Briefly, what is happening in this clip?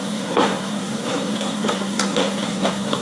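A red chili pepper being bitten into.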